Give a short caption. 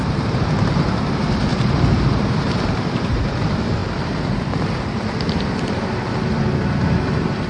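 Steady heavy rain falling in a downpour.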